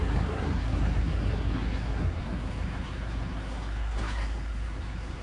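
A motor vehicle passing on the road: a low engine and tyre rumble that slowly fades as it moves away, with a brief rustle about four seconds in.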